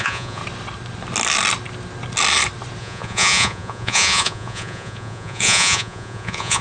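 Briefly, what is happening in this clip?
Tape runner laying repositionable adhesive along punched cardstock border strips.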